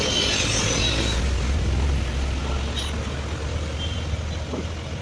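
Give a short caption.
Engine of a moving passenger vehicle running with a steady low rumble, mixed with road and traffic noise coming in through an open window.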